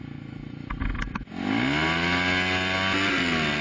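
Motorcycle engine idling with a lumpy beat, a couple of sharp clicks about a second in, then revving up quickly and holding a high steady note that dips slightly near the end.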